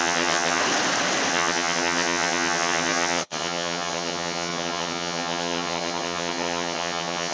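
Steady rush of a stream's flowing water, a little louder for the first three and a half seconds and then slightly softer.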